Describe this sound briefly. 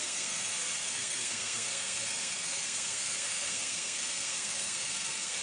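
Steady, even hiss of a lab vacuum line drawing on a Büchner funnel and filter flask during vacuum filtration.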